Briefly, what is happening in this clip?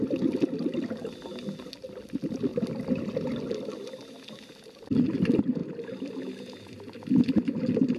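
A scuba diver breathing through a regulator, heard underwater.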